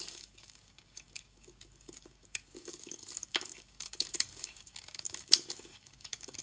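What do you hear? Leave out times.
A snap-off utility knife blade shaving and slicing dry bar soap, in crisp crackling, scraping strokes with many sharp clicks.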